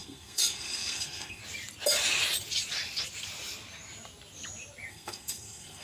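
A green coconut and steel vessels being handled: a couple of sharp knocks early, then a scraping, rustling noise about two seconds in that lasts about a second and a half, then small scattered ticks. Faint bird chirps sit behind it.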